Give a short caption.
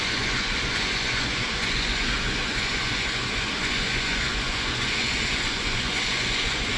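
Brass model oscillating engine running on compressed air, ticking over about as slowly as it will keep running, with a steady hiss of air through its valve and exhaust.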